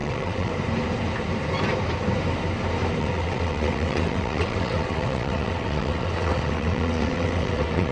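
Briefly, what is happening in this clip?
A vehicle driving steadily over a rutted, snow- and slush-covered road: an even engine hum with tyre and road rumble, unchanging throughout.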